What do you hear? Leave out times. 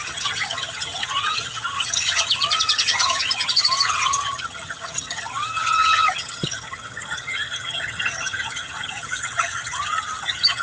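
Many short, high chirping calls overlapping throughout.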